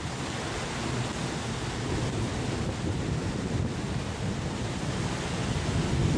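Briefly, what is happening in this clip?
Torrential rain pouring down in strong gusting wind: a loud, steady rush, with wind buffeting the microphone.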